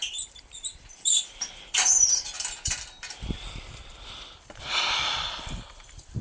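White metal gate being opened and passed through: a sharp metallic clink of the latch about a second in, then a high squeak from the hinges, followed by dull thuds and rustling of handling and steps.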